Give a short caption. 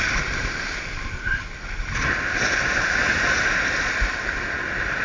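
Water rushing and splashing against a windsurf board as it moves through shorebreak whitewater, a steady rush that surges and eases with brief lulls.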